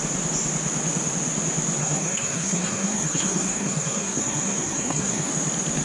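Steady high-pitched chirring of insects, a constant chorus with a few faint clicks.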